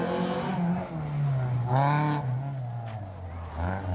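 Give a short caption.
A small hatchback competition car's engine revving up and falling back again and again as it threads tight turns.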